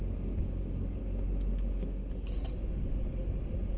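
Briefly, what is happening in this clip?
A full-size 3/4-ton pickup truck driving slowly, heard from inside the cab: a steady low rumble of engine and road noise, with a few faint ticks.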